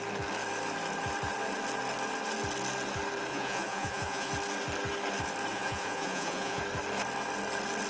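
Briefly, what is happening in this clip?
Bench drill press running with a steady whine while its bit bores holes down through a block of pine, with irregular low knocks as the block is fed and moved under the bit.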